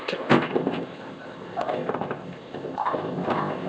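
Indistinct voices talking in a busy room, with a sharp click about half a second in.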